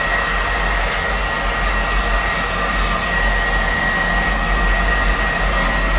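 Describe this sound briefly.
Handheld hair dryer running steadily while blow-drying hair.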